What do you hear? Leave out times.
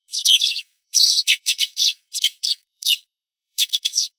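Small songbird chirping in quick, irregular runs of short high notes, with dead silence between them.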